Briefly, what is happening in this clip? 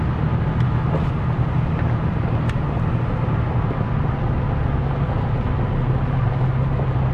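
Toyota pickup truck heard from outside, close to the front tyre, as it drives up a gravel dirt road: the engine runs with a steady low hum and the tyres crunch over gravel, with small stones clicking now and then.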